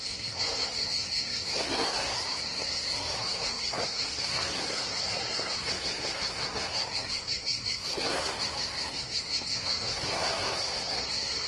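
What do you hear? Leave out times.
A steady, high, rapidly pulsing insect chorus, crickets.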